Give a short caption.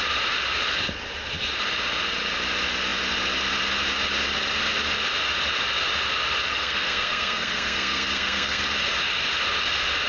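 An engine running steadily under a constant loud rush of noise.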